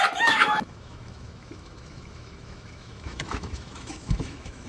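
A woman's shrieking and laughter, cut off suddenly about a second in. Then low outdoor background with a few faint clicks, a dull thump and a sharper knock near the end.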